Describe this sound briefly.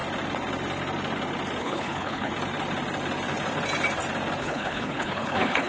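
Diesel engines of a farm tractor pulling a loaded soil trolley and a JCB 3DX backhoe loader running at a steady, low throttle with a knocking diesel note.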